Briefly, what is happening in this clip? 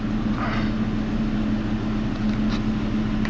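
A steady low machine hum, like a fan or small motor running, with a few faint light clicks and taps scattered through it from tools and fingers working clay.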